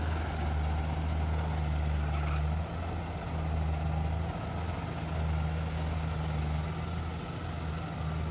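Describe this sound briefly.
Small tracked rice combine harvester's engine running steadily under load as it cuts and threshes rice, a constant low hum with mechanical clatter above it.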